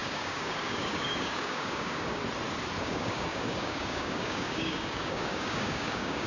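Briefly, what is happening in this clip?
A steady, even rushing noise with no siren.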